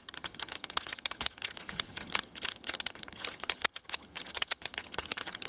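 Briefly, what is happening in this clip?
Wood campfire crackling, a dense, irregular run of sharp pops and snaps.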